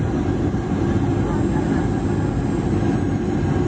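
Steady cabin noise of a Boeing 737-800 airliner descending on approach, heard from a window seat beside the engine: a deep, even rumble of engine and airflow with faint steady whines above it.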